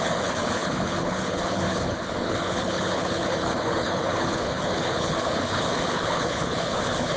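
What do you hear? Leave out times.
Caterpillar crawler dozer's diesel engine running steadily as the dozer pulls a drainage tile plow through the ground.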